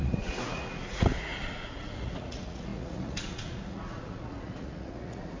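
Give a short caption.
Steady low hum of the claw machine and the shop around it.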